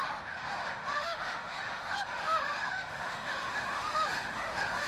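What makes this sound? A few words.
goose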